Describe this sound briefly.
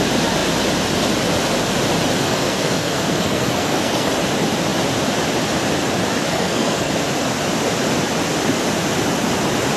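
Fast mountain river rushing over boulders and rapids: a loud, steady rush of white water.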